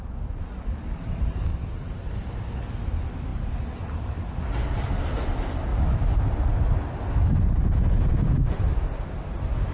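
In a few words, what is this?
traffic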